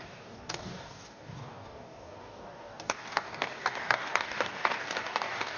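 A sharp hit and a few low thuds of play on a badminton court in the first seconds. From about three seconds in, the arena spectators clap, many quick claps, after the point ends.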